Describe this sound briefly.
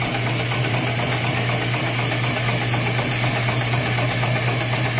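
HighTex 71008R CNC bar tacking machine running steadily as it sews a stitched eye through braided rope: a constant mechanical hum with an even hiss over it.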